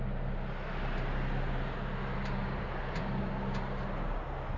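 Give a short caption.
Large diesel truck engine running steadily.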